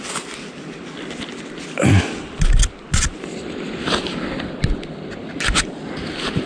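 Handling noise on the camera: a few short knocks and bumps, several close together around the middle, over a steady hiss of flowing river water.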